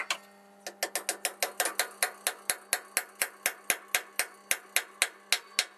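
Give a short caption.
Small hammer giving gentle taps to seat a part in the timing side of a 1953 BSA B31 single-cylinder engine's crankcase: a sharp knock.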